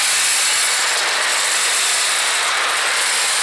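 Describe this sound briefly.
A corn cleaning system running: a loud, steady rush of air through its corrugated flexible hose, with a machine hum underneath.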